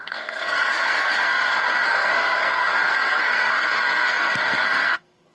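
Large audience applauding: the clapping swells in about half a second after the line ends, holds steady, and cuts off suddenly near the end.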